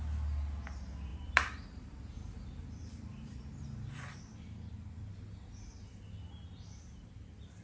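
Steady low background rumble, with one sharp click about a second in. Around three and a half seconds in, a brief soft tap as a plastic Thai chess piece is moved and set down on the board.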